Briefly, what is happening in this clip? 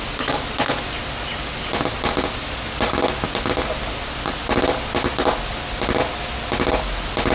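Long acrylic fingernails tapping on the edge of a vinyl LP record.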